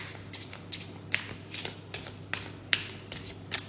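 A deck of oracle cards being shuffled by hand: a run of soft, quick card slaps, about two or three a second.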